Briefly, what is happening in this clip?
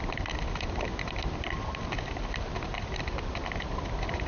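Small waves lapping and splashing against a canoe hull at the waterline: many quick, irregular little splashes and ticks over a low steady rumble.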